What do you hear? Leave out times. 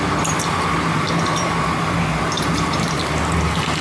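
Warm water poured from a metal kettle into a ceramic mug, a faint steady trickle.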